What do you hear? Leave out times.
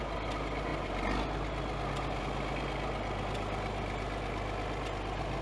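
John Deere 4430's six-cylinder turbo diesel engine running steadily, its note shifting a few times.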